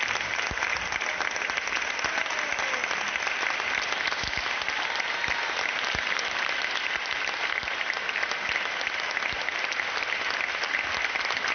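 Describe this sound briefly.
Audience applauding in a large concert hall.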